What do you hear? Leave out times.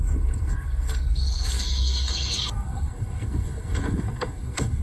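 Plastic wiring connectors being handled and plugged into the back of an aftermarket head unit: a few sharp clicks over a low steady rumble.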